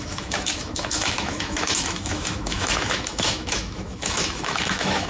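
A plastic zip-top bag being handled: faint, irregular crinkles and light clicking taps.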